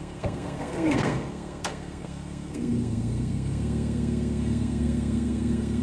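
A few clicks as the clothes dryer is handled and switched on. About three seconds in, a steady engine hum from the portable generator rises and holds as it takes the dryer's load. The owner takes this for the generator being overloaded.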